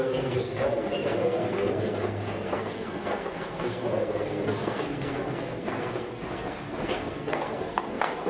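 Indistinct talk of several people walking through a stone tunnel, with scattered footsteps.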